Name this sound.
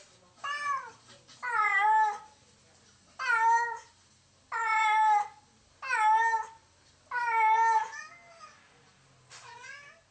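cat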